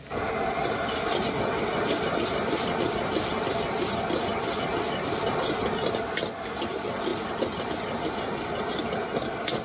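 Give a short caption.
Stir-frying in a street-food wok: food sizzling, with the metal spatula scraping and clattering against the wok.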